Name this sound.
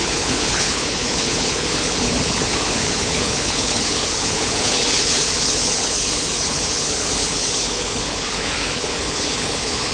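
water hose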